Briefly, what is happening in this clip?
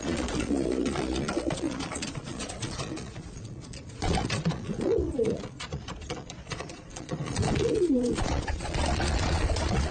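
Domestic pigeons cooing.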